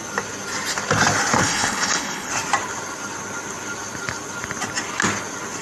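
Plastic detergent dispenser drawer of a front-load washing machine being pulled open: a run of clicks and knocks, then one sharp click near the end.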